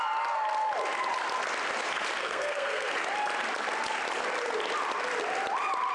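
Audience applauding loudly and steadily, with people whooping and cheering over the clapping, most strongly at the start and again near the end.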